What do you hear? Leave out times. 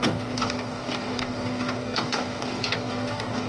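Screwdriver unscrewing a DVI connector's threaded post: scattered small metal clicks and ticks at an uneven pace over a steady low hum.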